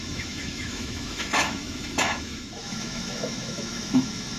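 Two sharp clicks about two-thirds of a second apart over a steady faint hiss, followed by a few faint short knocks.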